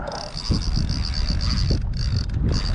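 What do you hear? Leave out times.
Fishing reel clicking and rod handling while a hooked tarpon pulls on the line, with wind rumbling on the microphone.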